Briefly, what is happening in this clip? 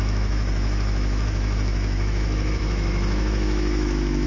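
Honda CBR600 sport bike's inline-four engine idling steadily.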